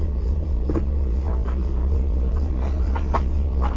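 Steady low background rumble, with several faint short high-pitched sounds scattered through it.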